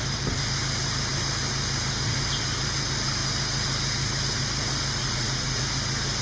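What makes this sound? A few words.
insects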